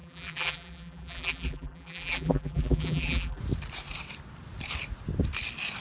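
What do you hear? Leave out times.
Screwdriver digging and scraping into dry, gravelly soil to pry out weed roots.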